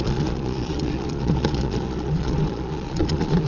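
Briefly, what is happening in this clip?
Wind rushing over the microphone of a handlebar-mounted action camera on a road bike riding at about 30 km/h, mixed with tyre and road rumble and scattered small rattles and clicks.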